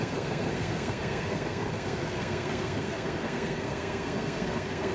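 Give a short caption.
Coal hopper cars of a freight train rolling past on a sharp curve, a continuous rumble of steel wheels on rail. Over it run steady wheel squeals that come and go.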